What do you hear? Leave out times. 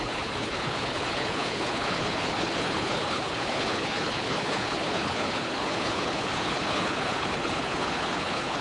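Steady rain falling, a loud, even hiss with no break.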